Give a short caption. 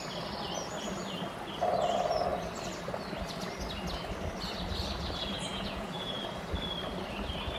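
Small forest stream running over a low rock ledge, a steady rush of water, with songbirds chirping throughout.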